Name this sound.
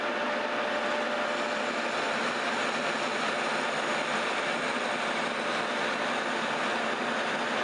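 metal lathe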